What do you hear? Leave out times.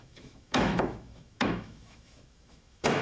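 Tongue-and-groove knotty pine boards knocked and pushed into place against the stud wall: a string of wooden knocks with a little scraping between them.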